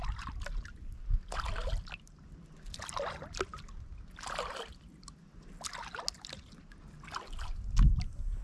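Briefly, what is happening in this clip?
Kayak paddle strokes in calm water.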